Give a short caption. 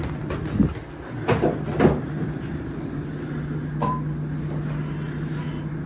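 Shop room sound.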